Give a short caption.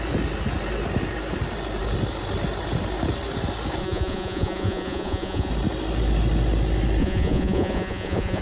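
Long-tail boat's engine running steadily while the boat is under way, heard from on board.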